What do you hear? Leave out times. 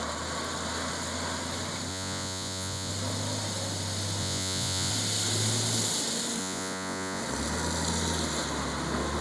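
Volvo EC210B crawler excavator's six-cylinder diesel engine running under working load, its note shifting in pitch several times as the hydraulics work the boom and bucket, with crushed stone grinding and spilling as the bucket digs and dumps.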